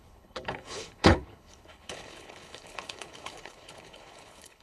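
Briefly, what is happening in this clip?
Packing up inside a camper van: scattered thunks, knocks and rustles of bags, cupboards and doors.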